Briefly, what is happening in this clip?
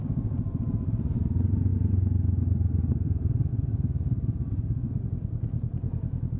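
Honda CB500X parallel-twin engine running steadily at low revs.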